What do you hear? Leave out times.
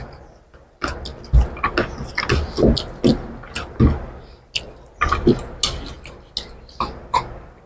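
Eating sounds of rice and egg curry eaten by hand: wet chewing and lip smacks in a dense, irregular run of short clicks.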